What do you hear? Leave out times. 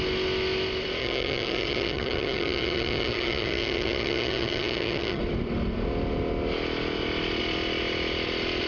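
Rock racer's engine at full throttle, heard from inside the car.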